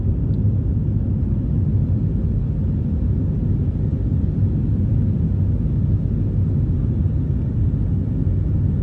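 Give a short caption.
Steady low rumble of an Airbus A320-family jet in flight, heard inside the passenger cabin: engine and airflow noise, even in level throughout.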